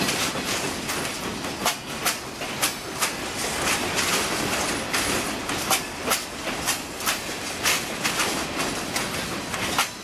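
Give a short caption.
Freight train's covered hoppers and tank cars rolling past close by: a steady rumble of steel wheels on rail, with many sharp clacks as the wheels cross rail joints.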